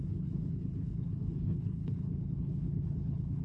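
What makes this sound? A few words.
ferry engine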